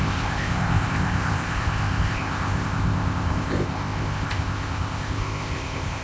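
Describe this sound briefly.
Street traffic.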